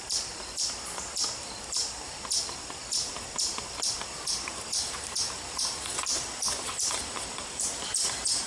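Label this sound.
chirping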